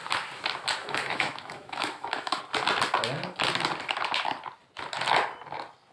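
Plastic mass-gainer bag crinkling and rustling as it is handled by hand, in quick irregular crackles.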